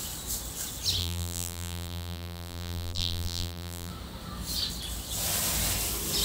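Granulated sugar poured quietly from a jar into a measuring cup and then tipped into a pot, with a soft hiss in the last second or so. A few short, faint high chirps are scattered through it.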